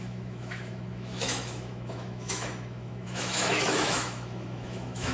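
Kitchen cabinetry being opened and shut away from the microphone: a short sliding rush about three and a half seconds in, with fainter knocks before it, over a steady low hum.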